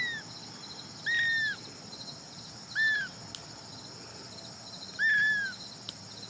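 Ragdoll kitten mewing four times, short high rising-and-falling mews, while its claws are being clipped. One sharp click of the nail clipper snipping a claw about three seconds in, with steady cricket chirring behind.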